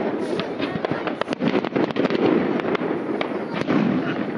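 Aerial fireworks shells bursting in quick succession: a dense run of bangs and crackles over a steady low rumble.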